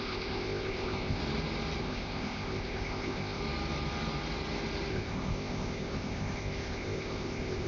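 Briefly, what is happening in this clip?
UTB Universal U650 tractor's four-cylinder diesel engine running steadily, heard from inside the cab.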